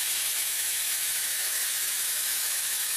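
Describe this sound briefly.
Mori Seiki NT3200 multi-tasking CNC turning-milling center running, a loud steady hiss over a low hum.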